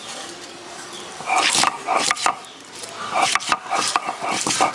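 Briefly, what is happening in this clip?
Stone roller of a shil-nora grinding stone crushing garlic cloves on the stone slab.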